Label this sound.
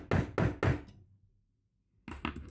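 hammer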